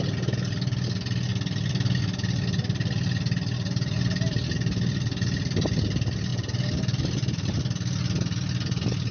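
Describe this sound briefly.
Motorised outrigger boat's engine running steadily under way, a loud, even low drone, with the rush of water and wind over it.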